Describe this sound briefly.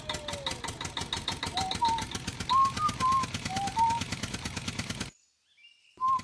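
A sharp click as the toy trolley's hitch is snapped onto the tractor.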